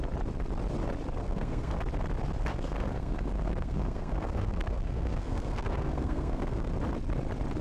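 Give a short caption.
Wind rushing over the microphone on a moving motorcycle, a steady loud low rumble, with the bike's engine running underneath.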